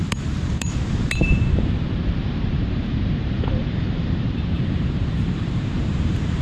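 Machete chopping into a fish on the sand: three sharp strikes about half a second apart in the first second and a half. Under it runs a steady low wind-and-surf rumble on the microphone.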